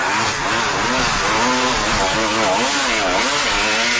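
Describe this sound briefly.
Small off-road vehicle engine revving up and down repeatedly as it is ridden over rough sandy trail, with wind and rattle noise over the microphone.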